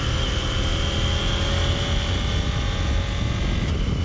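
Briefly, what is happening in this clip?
Motorcycle engine running under way with heavy wind rumble on the camera microphone, the engine pitch rising and falling with the throttle and gear changes.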